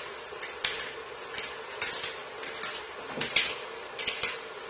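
Twist-top pepper grinder grinding black peppercorns: short gritty crunching strokes, about two a second and unevenly spaced, as the two halves are twisted back and forth.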